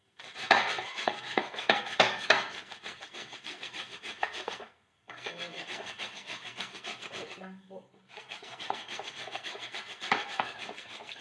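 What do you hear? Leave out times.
A peeled carrot rubbed up and down a metal box grater.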